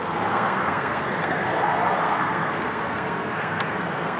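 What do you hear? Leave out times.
Steady road traffic noise from cars.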